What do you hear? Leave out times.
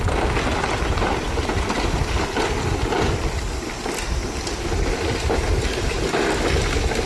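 A Permobil F3 power wheelchair rolling down a dirt-and-gravel trail and onto pavement.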